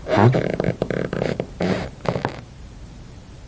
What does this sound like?
CREAKING FLOOR LOCATION 2
(RECORDER: ZoomH4nPro 2018)
(MICROPHONES: ZoomH4nPro 2018 on-board microphones)
Isolated footsteps on a very creaky wood floor in my home. Please notice the other 3 versions recorded at other locations in the same room.
I would love to know if and where you use these! Always fun to know!